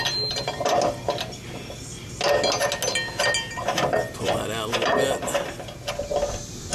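Steel weight distribution hitch bracket hardware clinking and clanking as parts are slid into the frame brackets by hand: irregular metal knocks and clicks, some with a brief metallic ring.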